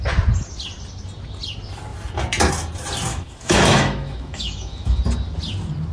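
A thin metal sheet laid over a brick tandoor as its lid, scraping on the brick rim and then landing with a loud clank about four seconds in. Small birds chirp now and then in the background.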